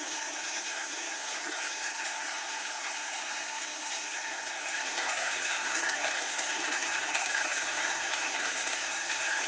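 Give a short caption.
Rose Mfg. 20-inch Rociprolap vibratory flat lap running steadily while it laps a load of rock specimens in grit slurry.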